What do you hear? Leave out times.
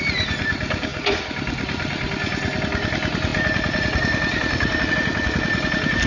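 Kubota single-cylinder diesel engine of a two-wheel walking tractor running steadily under load as it pulls a plough.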